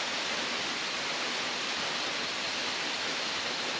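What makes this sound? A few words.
waterfall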